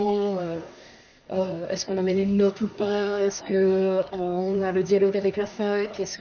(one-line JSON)
{"title": "Centre, Ottignies-Louvain-la-Neuve, Belgique - Social elections", "date": "2016-03-24 14:10:00", "description": "Hélène Jané-Aluja is the main representative of a social list called Cactus Awakens. This list defends students rights nearby the rector. Hélène describes in great details the list belief, and her personal involvement. Interview was made in a vast auditoire with reverb, it wasn't easy ! As she explains, there's no place to talk without a beer and a free-access social local would be useful.", "latitude": "50.67", "longitude": "4.61", "altitude": "115", "timezone": "Europe/Brussels"}